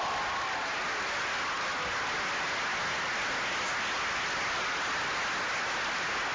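A large theatre audience applauding loudly and without a break, the dense clapping blurring into a steady hiss at close to full recording level.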